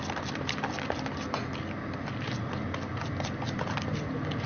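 A utensil stirring cake batter by hand in a bowl, clicking and knocking against the bowl in irregular strokes, about three a second, over a steady background hiss.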